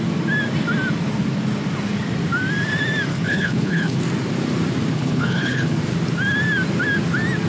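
Infant long-tailed macaque crying: about a dozen short, high-pitched arched whimpering calls. The loudest comes right at the start, the rest follow in clusters of two to five.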